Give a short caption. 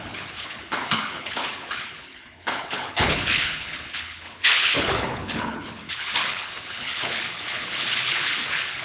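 Lengths of scrap copper pipe and rod being thrown onto a pile, clattering and clanking at irregular intervals with a few louder crashes.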